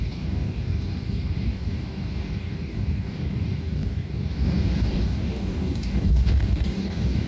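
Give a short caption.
Cabin noise of a Boeing 737-800 taxiing, heard from a window seat beside its CFM56-7B engine: a steady low rumble and hum at taxi power.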